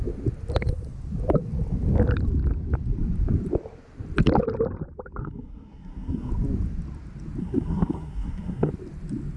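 Muffled water sloshing and gurgling around a camera held just under the sea's surface, a steady low rumble with a few short, sharp splashes, the loudest nearly four and a half seconds in.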